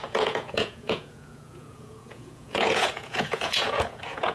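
The cardboard door of a Lights Lacquer advent calendar being picked at and pulled open by hand: a string of sharp clicks and scrapes, then, about two and a half seconds in, a burst of rough crackling and tearing of card and paper.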